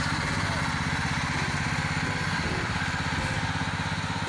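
Simplicity riding lawn tractor's small engine running steadily as it drives off, its even firing pulse slowly fading as it pulls away.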